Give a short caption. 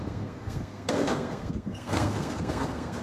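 Metal tripod turnstile knocking and clanking several times as a man forces his way through and under its arm, over a steady rumble of metro station noise.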